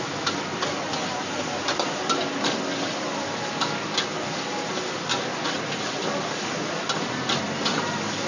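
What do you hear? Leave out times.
Rice being stir-fried in a wok over a gas flame: steady sizzling.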